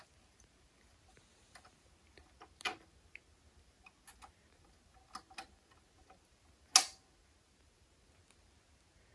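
Bose 360 belt-drive turntable's automatic tonearm return mechanism cycling, giving off faint, separate mechanical clicks: one about two and a half seconds in, a quick pair a little later, and the loudest click about six and a half seconds in.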